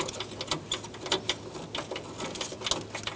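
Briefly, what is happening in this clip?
Light, irregular clicks, taps and scrapes as gloved hands handle a metal radiator mounting bracket and thread its bolt in by hand.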